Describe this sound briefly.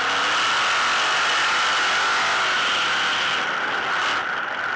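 Dirt-track sprint car engine heard from a camera mounted in the car's cockpit, running at a steady pitch.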